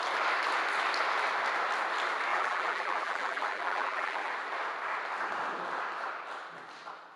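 Audience applauding, steady for about six seconds and then dying away over the last two.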